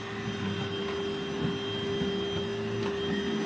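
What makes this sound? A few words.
vacuum cleaner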